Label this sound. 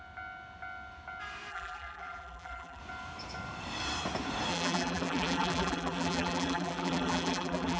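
train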